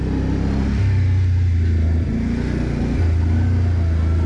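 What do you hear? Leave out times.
ATV engine running under load, its pitch rising and falling again and again as the throttle is opened and eased, over a steady low drone.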